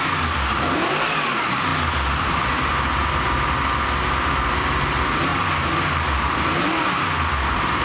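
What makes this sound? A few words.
car engine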